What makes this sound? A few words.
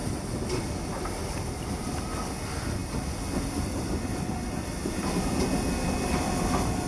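steam locomotive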